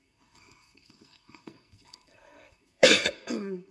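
A loud, sudden cough about three seconds in, close to the microphone, ending in a short voiced sound that falls in pitch.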